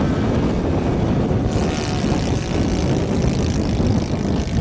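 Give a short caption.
Scale Piper Cub radio-controlled model airplane's engine and propeller, loud at full throttle on the takeoff run and climb-out, its pitch sliding as it passes.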